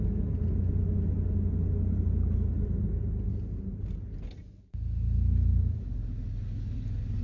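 Low, steady rumble of a van driving slowly, heard from inside the vehicle. It breaks off for a moment about four and a half seconds in, then carries on.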